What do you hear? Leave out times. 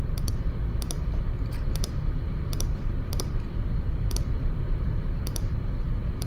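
Computer mouse clicking: about ten sharp clicks at uneven intervals, several as quick double clicks, over a low steady room hum.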